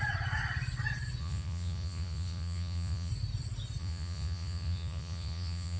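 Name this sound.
rooster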